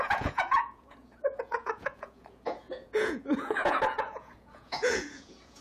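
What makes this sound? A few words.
cough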